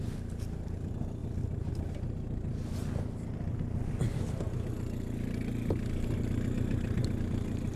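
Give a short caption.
Small boat outboard motor running steadily at low speed, a constant low hum.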